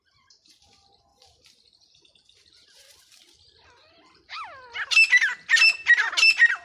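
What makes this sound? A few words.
animal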